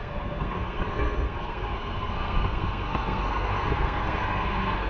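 Motorcycle running steadily on the move, its engine and road noise a constant rumble.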